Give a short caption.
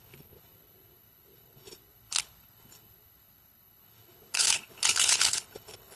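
Plastic 3x3 speed cube being turned by hand, its layers clicking as they snap round.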